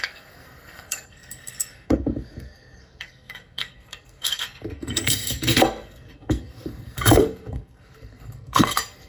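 Metal brackets of a telescoping boat ladder, with bolts and washers, clinking and knocking as they are handled and set onto a wooden mounting board. The knocks are irregular, with the loudest ones coming in the second half.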